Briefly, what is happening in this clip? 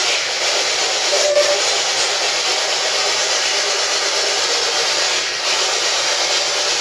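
Steady loud hiss of static-like noise, with a few brief dips in level.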